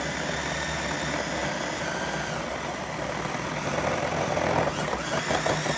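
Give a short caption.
Pampered Chef Flex+ cordless food processor motor running steadily with a high whine while grating a block of cheese through its coarse grating disc.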